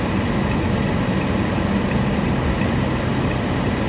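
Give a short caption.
Steady road and engine noise inside a moving car's cabin.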